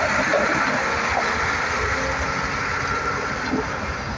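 Mack Pinnacle semi tractor pulling a trailer past, diesel engine running with tyre noise on gravel, slowly fading as it moves away.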